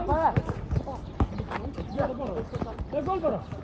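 Several men shouting and calling out to each other during a football game, their calls overlapping. There are a few sharp thuds of the ball being kicked and bouncing on the hard court.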